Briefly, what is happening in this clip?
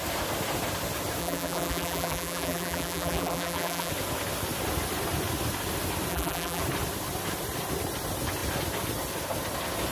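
Tractor-powered corn thresher running, a loud, steady mechanical noise with a hiss over the tractor engine.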